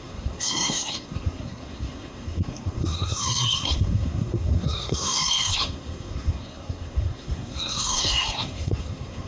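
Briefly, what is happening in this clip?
Northern lapwing calling over and over.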